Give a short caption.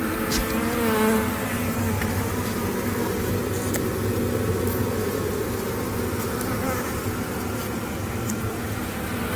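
A large honeybee colony buzzing over its opened comb nest in a steady, dense hum. Now and then a single bee whines past close by.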